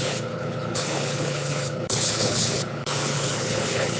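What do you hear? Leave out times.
Wooden slats of a handbag flap clacking as it is handled.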